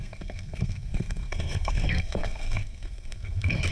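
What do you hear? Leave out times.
Underwater water noise picked up by a submerged camera.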